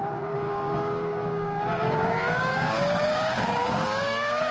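Formula One racing car's engine at high revs, its note climbing steadily as the car accelerates, with one short dip in pitch about three and a half seconds in before it climbs again.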